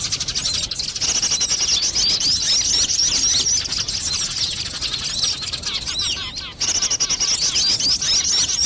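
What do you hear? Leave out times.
Bird-lure recording of Eurasian tree sparrows chattering noisily as if fighting, mixed with calls of other small birds.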